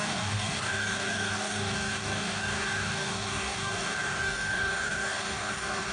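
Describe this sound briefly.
Three-spindle 1325 CNC router carving a door-panel pattern into a wood board: the spindles run with a steady whine while the axis drives add tones that start, stop and shift in pitch as the gantry moves.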